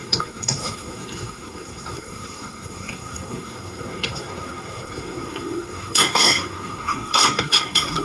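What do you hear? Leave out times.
Metal tongs clacking against a nonstick frying pan as patties shallow-fry in bubbling oil with a steady low sizzle.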